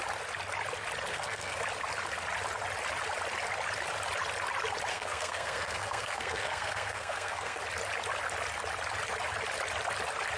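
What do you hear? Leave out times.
Steady rushing, splashing water with many small crackles, over a constant low hum.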